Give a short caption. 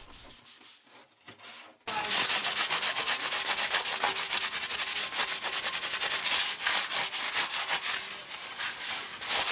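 Sponge scrubbing a perforated stainless steel utensil holder.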